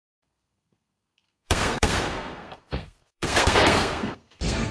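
After almost two seconds of silence, loud banging and crashing begins suddenly and comes in several harsh bursts, each up to about a second long.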